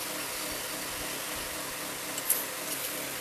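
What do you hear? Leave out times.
Steady mechanical hum, like a fan or motor running in the room.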